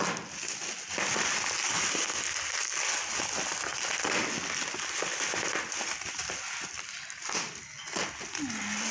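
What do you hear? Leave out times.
Plastic bubble wrap crinkling and crackling with many sharp clicks as it is handled and unwrapped from a smartphone box.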